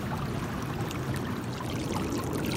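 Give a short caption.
Shallow mountain river flowing steadily, a continuous rush of water over rocks.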